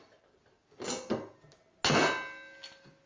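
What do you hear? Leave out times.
Toptul hand pop-rivet tool being squeezed repeatedly to set blind rivets through seat-belt webbing into a steel square-tube frame: a run of metallic clicks and clacks.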